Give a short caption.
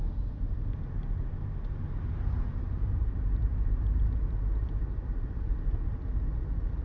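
Citroën BX 14 RE's four-cylinder petrol engine running at low revs, with tyre and road noise from a wet road, heard inside the cabin while driving slowly.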